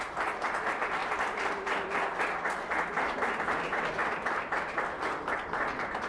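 Audience applauding steadily, many hands clapping in a dense patter.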